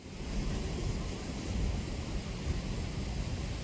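Rain-swollen mountain torrent rushing over boulders, a steady noise of fast water that cuts in abruptly at the start.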